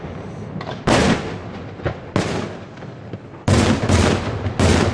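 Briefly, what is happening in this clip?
Daytime aerial fireworks: rapid volleys of loud shell bursts and bangs, each with a short echo, coming in quick runs with brief lulls between them.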